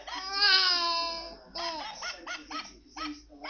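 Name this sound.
baby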